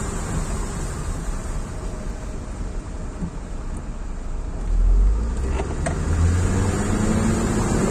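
Steady low rumble of a car's engine and tyres driving through standing water on a flooded road, heard from inside the cabin, with a hiss of water under the wheels.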